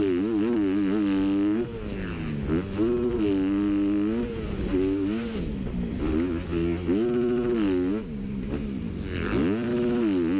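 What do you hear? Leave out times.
Motocross bike engine racing.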